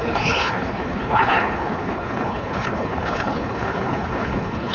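One short, sharp cry about one and a half seconds in, rising in pitch and then held briefly, over steady background noise.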